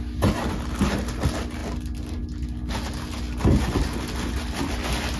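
A plastic packaging bag crinkling and rustling as fan parts are handled in their carton, with a few sharp knocks, the loudest about three and a half seconds in.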